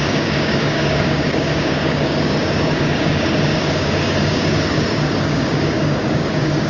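Jet engines of a Boeing 787-10 running at taxi power: a steady, even noise with a constant low hum, not rising or falling.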